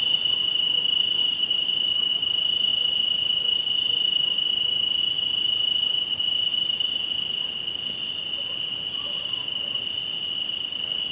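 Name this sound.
cricket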